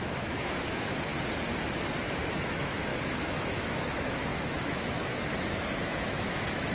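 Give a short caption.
Låtefoss waterfall: a loud, steady rush of white water pouring over rocks and through rapids.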